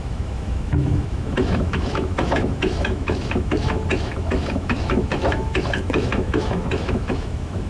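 The exposed internal mechanism of a Jaguar 592 portable sewing machine, freshly oiled, being worked slowly by hand. Its gears and linkages give a run of irregular light clicks and ticks, several a second, after a soft knock about a second in.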